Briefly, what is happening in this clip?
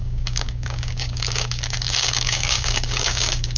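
Trading cards handled and flicked through by hand, giving sparse sharp clicks.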